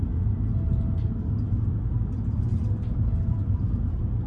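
Steady low road rumble of a moving car.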